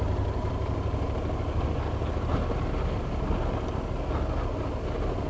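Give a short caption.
Honda NC750X motorcycle's parallel-twin engine running steadily at low speed, with low road rumble from its tyres on cobblestones, heard from on the bike.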